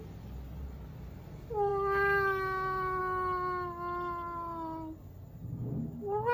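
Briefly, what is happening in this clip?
Domestic cat yowling.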